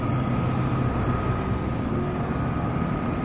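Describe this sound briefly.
Flatbed tow truck's engine running steadily, with road traffic passing.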